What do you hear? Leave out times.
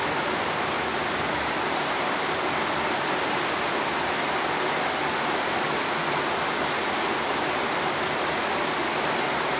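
Steady, even hiss of rain falling.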